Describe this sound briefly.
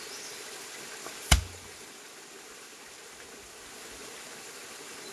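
Birds chirping and trilling now and then over a steady outdoor hiss.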